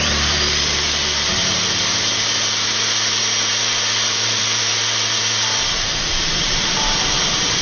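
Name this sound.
electric polisher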